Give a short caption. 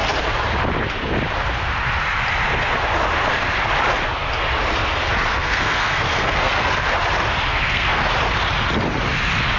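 Wind rushing over the microphone while skis scrape and rasp over icy, hard-packed snow and moguls on a downhill run.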